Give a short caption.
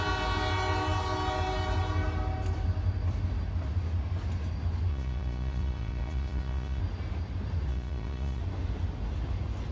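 Freight train cars rolling past close by: a steady rumble and rattle of steel wheels on the rails.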